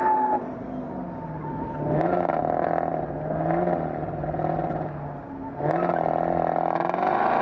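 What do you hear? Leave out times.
FPV Boss 335 GT's supercharged 5.0-litre V8 driven hard on a motorkhana course. There are about seven bursts of full throttle, each with the revs climbing, and between them the engine drops back to lower revs as the car brakes and turns.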